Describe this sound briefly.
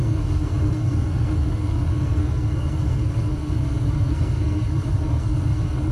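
Armstrong gas furnace firing, with its burners lit and the blower running: a loud, steady rumble.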